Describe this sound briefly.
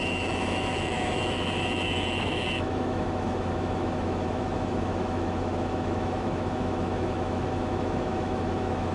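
Steady machine hum from the C-RAM gun mount, not firing.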